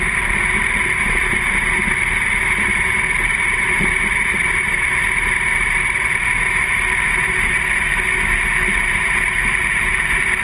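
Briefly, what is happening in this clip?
Two-barrel sprint car's V8 engine running hard at racing speed, heard from an on-board camera as a loud, steady drone.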